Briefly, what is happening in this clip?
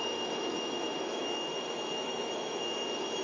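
Steady drone of a small single-engine propeller airplane in flight, engine and propeller running evenly.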